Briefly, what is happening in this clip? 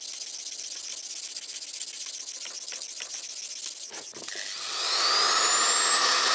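Sandpaper on a wooden block rubbed in quick back-and-forth strokes along a hardened-steel scale beam, making a rasping hiss.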